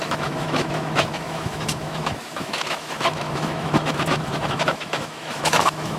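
Mini excavator's diesel engine running steadily while its arm and bucket break into a brick house, with irregular cracks and crashes of splintering wood and falling debris, the loudest crash about five seconds in.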